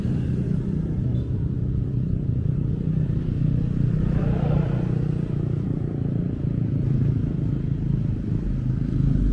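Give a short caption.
Street traffic.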